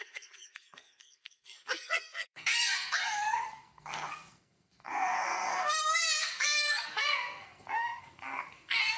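A French bulldog puppy whining and yelping in several bouts of high cries, some with a wavering pitch.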